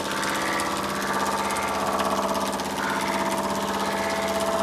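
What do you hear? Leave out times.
Cylinder head resurfacing machine running, its rotating wheel cutting across the face of a Perkins four-cylinder diesel head under a coolant spray: a steady machine hum with held tones, swelling and easing as the head passes under the wheel.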